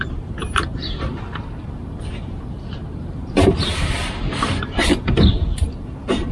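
A wrench being worked on a fitting under a car: scattered metallic clicks and scraping, with a louder rasping stretch about three seconds in.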